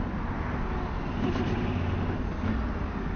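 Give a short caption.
Yamaha Ténéré 700's parallel-twin engine running steadily as the motorcycle rides through city traffic, mixed with wind and road noise.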